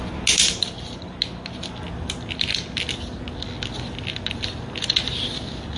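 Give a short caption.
Plastic parts of a Transformers Legacy United Sandstorm figure clicking and rattling as they are handled and pushed into place. There are scattered small clicks.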